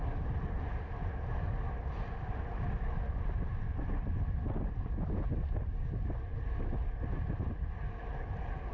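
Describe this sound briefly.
Wind rushing and buffeting over the microphone on a moving vehicle, with a steady low rumble and drone from the vehicle underneath.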